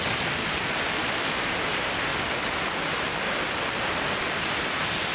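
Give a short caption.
Steady loud rush of airflow over a GoPro mounted on a Skywalker X5 flying wing in flight: an even roar with no clear motor tone.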